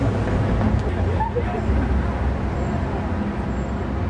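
Street ambience: a steady low rumble of road traffic with people's voices talking over it.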